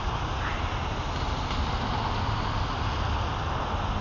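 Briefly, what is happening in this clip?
Steady road traffic noise: vehicles running and passing on the road, with a low rumble that rises and falls.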